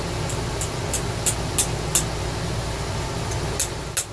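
Light, sharp clicks, about three a second and then a few more near the end, as the metal tabs on a replacement battery cell are squished down flat against its top. A steady low hum runs underneath.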